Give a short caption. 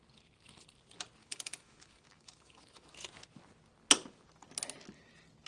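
Scattered small clicks and knocks of tools being handled.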